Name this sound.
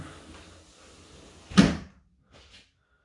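window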